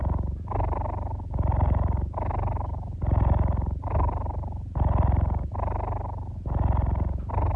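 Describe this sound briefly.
Domestic tabby cat purring close to the microphone, a steady rhythmic purr that swells and dips with each breath in and out.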